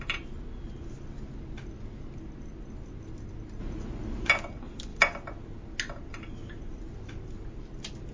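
Several sharp clicks and clinks of a motorcycle wiring connector and its wire terminals being worked by hand, the loudest about halfway through, over a steady low background hum.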